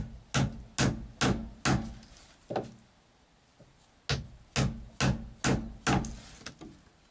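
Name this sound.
hand tool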